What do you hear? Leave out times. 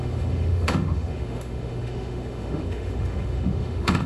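Utensils working butter on a wooden cutting board.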